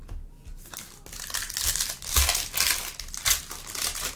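A 2020 Panini Select UEFA Euro trading-card pack wrapper being torn open by hand, crinkling and ripping. A few light ticks come first, then the crackling builds from about half a second in, with its loudest rips about two and three seconds in.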